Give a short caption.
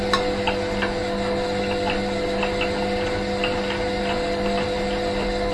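Indesit front-loading washing machine running mid-cycle.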